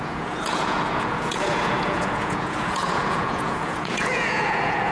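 Tennis ball struck by rackets in a serve and short rally: five sharp hits about a second apart, the last two close together. A short call follows near the end.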